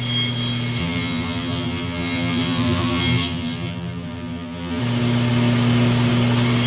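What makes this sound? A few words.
bandsaw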